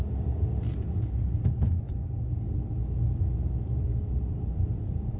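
Steady low in-cabin rumble of a Maruti Suzuki Alto 800 on the move: its small 800 cc engine running under light load, mixed with tyre and road noise, heard from inside the car. A couple of faint brief knocks come about a half and one and a half seconds in.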